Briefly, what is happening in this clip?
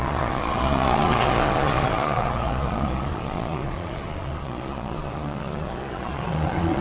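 City street traffic: engines of passing cars and heavier vehicles running, a steady low hum under road noise.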